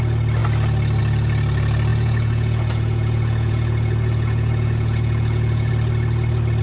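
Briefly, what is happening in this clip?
An engine idling steadily and loudly.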